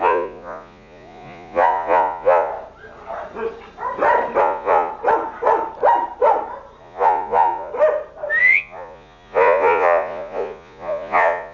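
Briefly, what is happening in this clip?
Dogs barking in short, irregular bursts throughout, with one brief rising whine late on.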